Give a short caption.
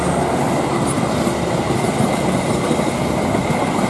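Long-hood diesel-electric locomotive passing close with a passenger train.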